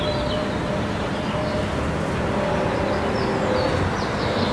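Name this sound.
songbirds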